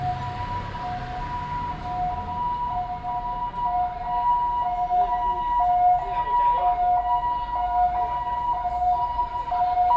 walking in the Street, Traffic sound
Hsinchu City, Taiwan, 6 April 2017